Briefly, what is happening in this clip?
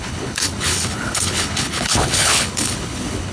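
Pages of a large picture book being turned and handled.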